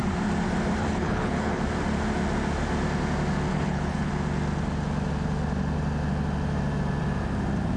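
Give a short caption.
Can-Am Outlander ATV engine running steadily while riding.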